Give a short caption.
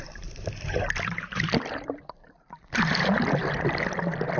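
Water movement and bubbling picked up by a camera underwater.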